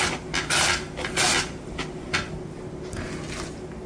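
Cucumber pushed across the julienne blade of a V-blade mandoline slicer: three quick rasping slicing strokes about half a second apart, then a faint click and a softer scrape.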